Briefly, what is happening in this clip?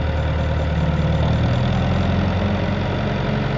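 Nuffield tractor engine running, its speed rising and falling in steps as it drives the hydraulic backhoe digging and loading.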